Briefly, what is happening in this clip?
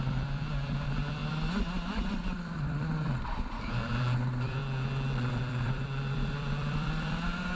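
Onboard sound of a 125cc two-stroke TAG racing kart engine at race pace.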